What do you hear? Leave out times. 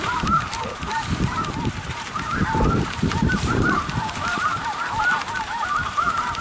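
A large flock of snow geese calling: many short, overlapping honks, one after another without a break.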